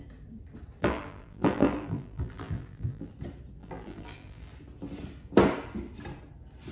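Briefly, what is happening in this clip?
Scattered knocks and clatters on a wooden table as a plate of sweet potatoes is handled and a baby monkey climbs over it to eat.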